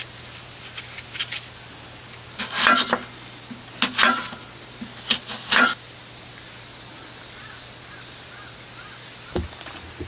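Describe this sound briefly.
Sharp clicks and knocks of objects being handled, a few at a time, over a steady high drone of insects that breaks off and comes back.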